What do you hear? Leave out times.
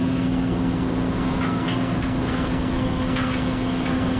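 John Deere 9500 combine running while harvesting corn.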